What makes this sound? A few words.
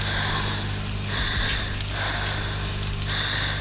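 breathing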